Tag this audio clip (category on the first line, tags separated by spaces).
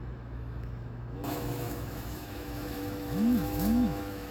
Sound effects > Human sounds and actions
mower grass